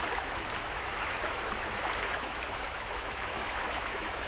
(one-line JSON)
{"title": "Utena, Lithuania, spring river", "date": "2021-03-19 16:50:00", "description": "standing at the spring river flow. recorded with Sennheiser Ambeo headset.", "latitude": "55.51", "longitude": "25.59", "altitude": "100", "timezone": "Europe/Vilnius"}